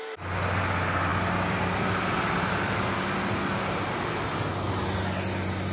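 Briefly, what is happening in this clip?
Dump truck's diesel engine running with a steady low hum while gravel pours off the back of the raised bed in a continuous rushing hiss as the truck tailgates a layer of stone.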